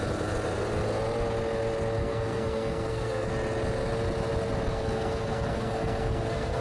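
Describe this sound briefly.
Small two-stroke engine of a goped stand-up scooter running at high revs with a steady high note.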